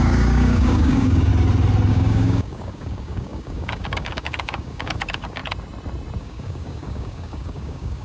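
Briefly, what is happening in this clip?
Motorcycle engine running as two riders set off.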